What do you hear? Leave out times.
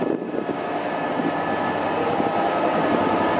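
Diesel locomotive approaching, its engine drone growing steadily louder.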